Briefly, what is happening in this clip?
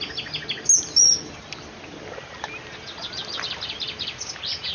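Several songbirds singing at once: overlapping rapid trills and short, sharp high chirps.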